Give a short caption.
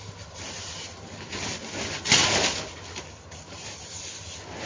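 Sheets of paper rustling and crinkling as they are folded by hand, in several short bursts.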